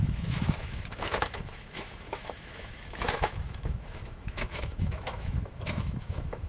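Irregular crunches and knocks of steel wheelbarrows and rubber boots moving over gravelly sand, with no engine running.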